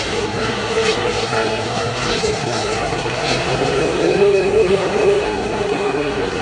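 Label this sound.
aircraft engine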